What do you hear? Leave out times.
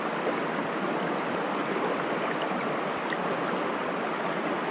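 Shallow mountain stream running steadily over a stony bed.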